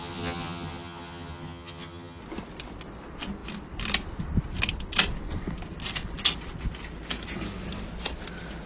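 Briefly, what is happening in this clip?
Gloved hands handling and pulling a bundle of wiring cables behind a bus's front panel.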